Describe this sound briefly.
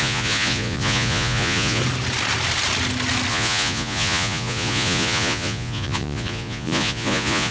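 Dry, dead yucca leaves crackling and rustling as they are handled and pushed about.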